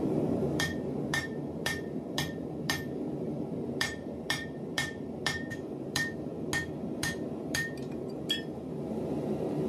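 Hand hammer striking a red-hot steel file laid over a hot cut tool in the anvil's hardy hole, about two ringing blows a second, some fourteen in all with a short pause after the first five, as the file is hot cut in two.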